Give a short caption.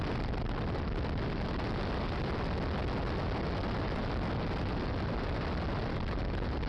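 A car driving at speed on a highway, heard from inside: a steady, loud rush of wind and road noise, with wind buffeting the microphone.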